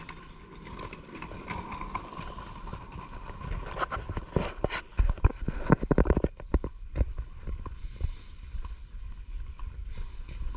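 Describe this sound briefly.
Footsteps on stone paving at a steady walking pace, each step a short click.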